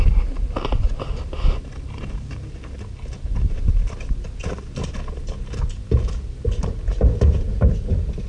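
A pinto pony's hooves crunching and clopping on gravel at a walk. Near the end come a few louder thuds as it steps onto the horse trailer's ramp.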